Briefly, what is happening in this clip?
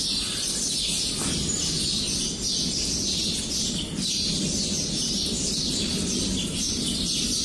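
Many small birds chirping over a steady low background noise.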